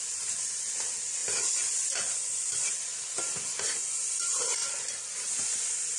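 Grated carrots frying in oil with freshly added sugar, sizzling in a large aluminium pot, while a metal spoon stirs and scrapes, knocking against the pot at irregular moments from about a second in.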